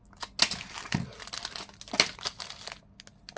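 Plastic packaging crinkling and rustling in the hands as an anti-static foil bag is opened and a small plastic bag of brass standoffs and screws is pulled out. It starts about half a second in as a run of irregular crackles.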